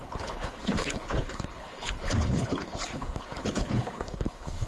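Water slapping and splashing against the hull of a small boat, with wind buffeting the microphone and scattered knocks on the boat.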